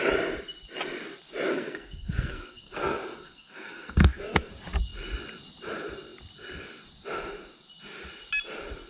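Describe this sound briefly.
A person breathing hard in a steady rhythm of in and out breaths, winded from physical exertion.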